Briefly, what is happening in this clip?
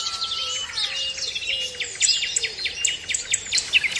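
Several birds singing at once, a busy overlapping mix of quick high chirps and trills.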